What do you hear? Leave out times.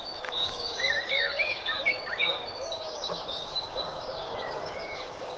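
Birds chirping and calling, many short high chirps throughout.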